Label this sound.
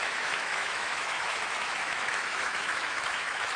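applause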